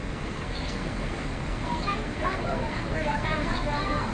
頭城鎮石城里, Yilan County - Next to the fishing port
Next to the fishing port, Tourist, On the coast, Sound of the waves, Very hot weather
Sony PCM D50+ Soundman OKM II
Toucheng Township, Yilan County, Taiwan, 21 July, ~15:00